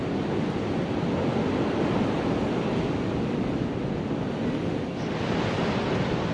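Steady noise of strong wind and breaking surf, with wind buffeting the microphone. The hiss brightens about five seconds in.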